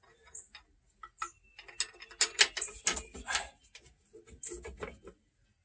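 Hand ratchet wrench clicking in quick runs, with metal clinks, as a bolt is run in. The clicks are scattered at first, come thicker and louder from about one and a half seconds in, and stop shortly before the end.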